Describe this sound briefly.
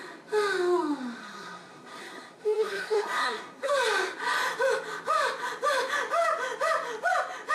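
A woman's wordless voice into a studio microphone: two long downward swoops.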